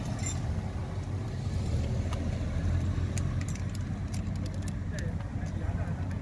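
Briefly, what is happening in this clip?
Low, steady rumble of a running motor vehicle engine.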